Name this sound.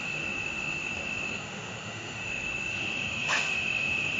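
insects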